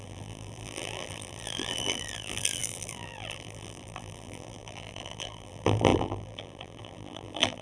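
A glazed wooden front door being closed: a heavy thud as it shuts about six seconds in, then a sharper click near the end as the latch catches. Softer squeaks come earlier, as the door is moved.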